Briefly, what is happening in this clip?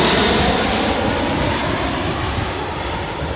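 A narrow-body jet airliner passes low overhead on landing approach.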